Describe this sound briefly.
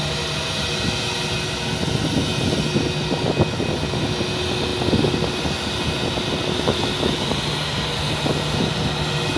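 Jet airliner engine noise.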